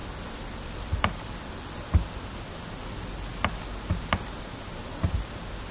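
About seven scattered, sharp clicks of a computer mouse over a steady hiss of microphone noise.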